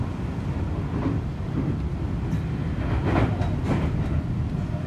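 Seibu 40000-series electric train running, heard from inside the car: a steady rumble of wheels on rail, with a short run of clacks over the rails a little past halfway.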